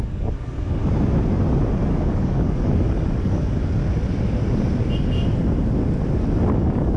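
Wind rushing over the microphone of an action camera on a tandem paraglider in flight: a loud, steady rumble.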